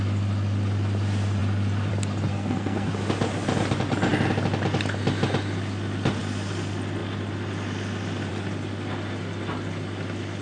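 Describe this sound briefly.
Reef aquarium equipment running: a steady low hum from the circulation and return pumps over a soft wash of moving water.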